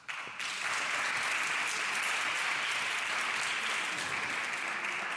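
Applause from spectators in a hall. It builds up in the first half second, stays steady, then begins to fade near the end.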